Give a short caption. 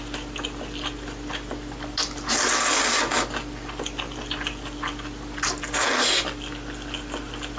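Close-miked eating of spicy cold noodles.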